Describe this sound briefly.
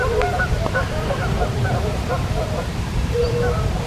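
A flock of Canada geese honking and calling together, many short overlapping calls without a break, over a steady low rumble.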